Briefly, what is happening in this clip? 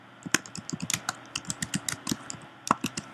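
Typing on a computer keyboard.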